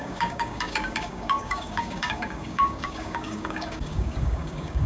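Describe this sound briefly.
Tiered metal garden water fountain trickling steadily.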